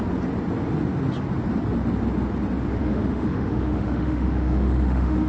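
Steady low rumble and hiss of background room noise in a pause between chanted passages of the prayer recitation, with no voice; the low hum swells a little about three and a half seconds in.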